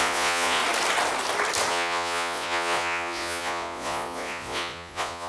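Audience applauding, dense clapping at first that thins out toward the end.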